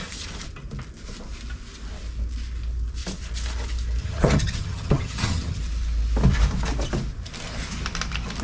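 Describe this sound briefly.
Irregular knocks, clunks and scrapes of packaging and parts being handled while a new lawn scarifier is unpacked.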